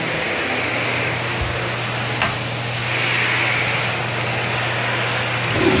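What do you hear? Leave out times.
Toilet flushing.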